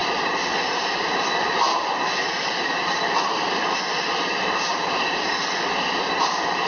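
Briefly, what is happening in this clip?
300 hp Miller Improved stationary gas engine running steadily.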